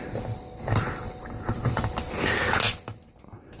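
Polymer airsoft magazine scraping and clicking faintly against the magazine well of a Tippmann M4 airsoft rifle as it is worked in and out, with a sharper click near the end. The magazine is hard to engage, which the owner puts down to a stiff magazine catch.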